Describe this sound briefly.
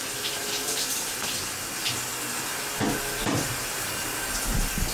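A shower running behind the bathroom door, a steady hiss of water that grows louder as the door swings open.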